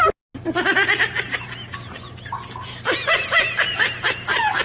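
A person giggling in short, high laughs, busiest about three to four and a half seconds in. At the very start, the tail of a cat's yowl is cut off abruptly.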